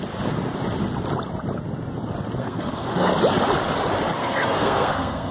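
Wind buffeting the microphone over shallow sea water lapping around the bodies of a wading man and dog, a steady rushing noise that grows louder from about three seconds in.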